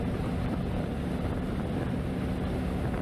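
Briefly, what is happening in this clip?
Harley-Davidson Road King's V-twin engine running at a steady cruise on the highway, its even engine note over a constant rush of wind and road noise.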